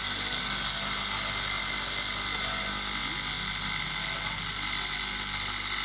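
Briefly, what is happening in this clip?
KM straight-knife cloth cutting machine running steadily, its upright reciprocating blade cutting through a thick stack of fabric layers.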